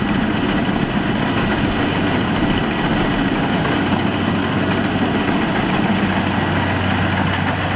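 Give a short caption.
Kubota DC-70 combine harvester's diesel engine running steadily while the machine cuts and threshes rice: a constant, even drone with a low hum.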